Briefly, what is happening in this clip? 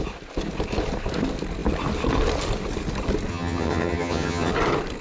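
Enduro mountain bike riding over a rough dirt and stone trail: a steady rush of tyre and trail noise broken by frequent sharp knocks and rattles from the bike.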